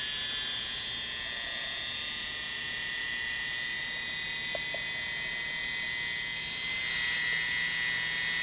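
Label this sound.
sewing machine motor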